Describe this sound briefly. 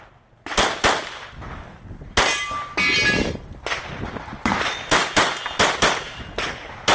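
Smith & Wesson M&P Pro 9mm pistol fired mostly in quick pairs, in strings broken by short pauses for movement and reloads. After some shots there is a brief metallic ring, typical of steel targets being hit.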